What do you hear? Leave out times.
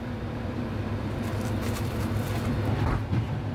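A steady low mechanical hum of kitchen machinery, with scattered small clicks, taps and knocks from seasoning bottles and utensils being handled over a stainless steel mixing bowl.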